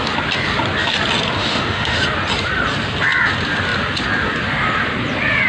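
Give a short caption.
Crows cawing, a few separate calls spread through.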